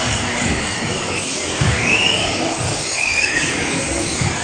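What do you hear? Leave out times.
Several RC off-road model buggies racing, their motors whining repeatedly up and down in pitch as they accelerate and brake around the track, with tyre and track noise underneath.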